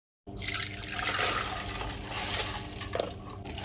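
Water poured from a steel pot through a fine mesh steel strainer, draining off soaked horse gram, with a steady rush of water splashing into the bowl below. It starts about half a second in, after a moment of silence.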